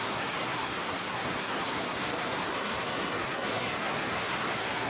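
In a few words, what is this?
ocean waves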